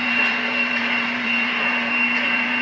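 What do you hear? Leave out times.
Steam locomotive No. 40 hissing steadily, with a constant low hum and a thin high whine running through it and no chuffing beat.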